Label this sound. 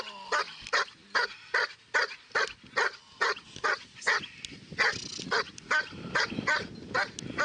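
dog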